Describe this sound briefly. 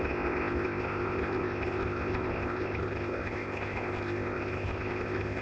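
Steady rush of wind and road noise picked up by an action camera on a road bike riding at about 34 to 42 km/h on smooth track asphalt.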